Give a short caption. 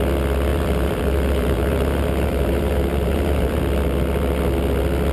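Paramotor engine and propeller running steadily in flight, heard close up, holding one even pitch throughout.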